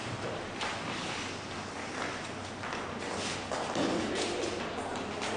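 Several people moving about on a wooden floor: irregular footsteps, shuffles and thuds, with a sharper thud about four seconds in and some indistinct voices.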